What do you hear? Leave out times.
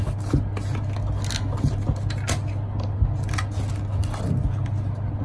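Paper rustling and crinkling with sharp clicks and taps as a folded paper note is worked out from under a rubber band wrapped around a broken smartphone.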